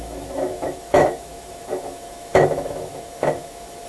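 Plastic wrestling action figures being handled and set down in a toy wrestling ring: faint fumbling with three sharp clicks, the loudest a little over a second in.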